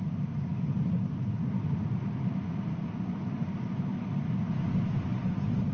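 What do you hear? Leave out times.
Steady low rumble without a break.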